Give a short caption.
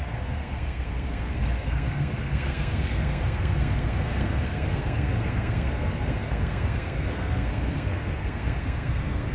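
MTR M-train electric multiple unit pulling out of an underground station.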